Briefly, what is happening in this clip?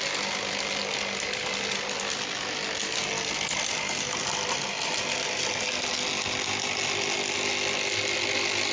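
TTm-scale model NGTD8DD tram running along layout track, the small motors of its two Tomix drive bogies whirring steadily through their gears, with frequent sharp clicks.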